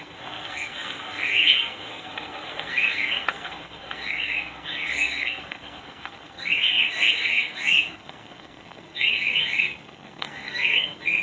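A small bird chirping in quick clusters of short high notes, every second or two, over a faint steady hum.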